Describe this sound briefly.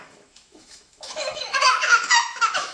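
Baby laughing in short bursts.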